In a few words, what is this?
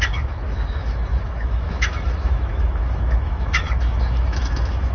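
bird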